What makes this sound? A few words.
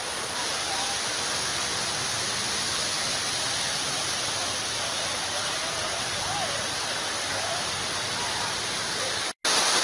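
floodwater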